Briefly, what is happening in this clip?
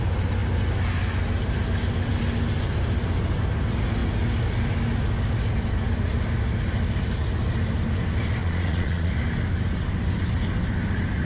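Steady low rumble of a freight train passing on a neighbouring track.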